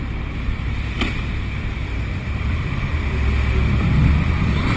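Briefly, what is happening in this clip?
Honda VFR800's V4 engine heard muffled through a helmet-mounted camera case.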